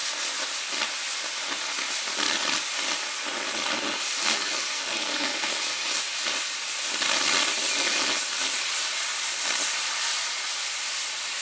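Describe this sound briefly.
Oxy-propane cutting torch on a Mathey Dearman pipe beveler, hissing steadily as it cuts through the steel wall of a 30-inch pipe.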